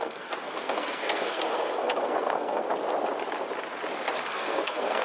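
Sailboat's headsail furling line being hauled in by hand, with many irregular clicks and rattles over a steady rush of water and wind.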